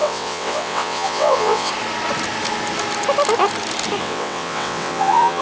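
Light metallic clicks and clinks of nuts and bus bars being unscrewed and lifted off the terminals of NiMH battery cell sticks by hand, with short squeaky chirps every second or two.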